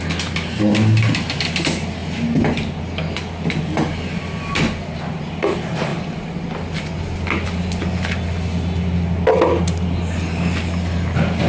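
Scattered knocks and clatter of a yellow plastic dog bowl being handled and set down on a tiled floor, the loudest knock about nine and a half seconds in, over a steady low hum.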